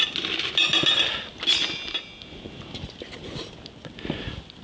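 A spatula scooping meringue out of a stainless steel mixing bowl into a plastic pastry bag set in a metal canister: a few clinks and scrapes against the metal in the first two seconds, then only faint small sounds.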